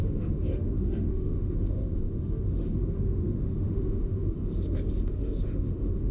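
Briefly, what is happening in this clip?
Steady low rumble of tyres and engine inside a moving car's cabin at cruising speed.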